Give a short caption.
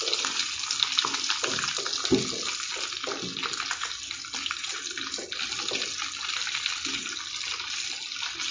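Breadcrumb-coated chicken lollipops frying in hot oil in a pan, a steady sizzle throughout, with a few short knocks of a slotted spoon against the pan.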